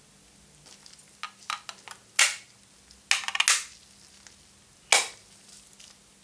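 Sharp clicks and taps from the plastic earbud case and packaging being handled. A few light taps come first, then three loud sharp clicks over the next few seconds, each with a short ring.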